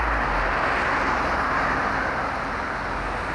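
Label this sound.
road traffic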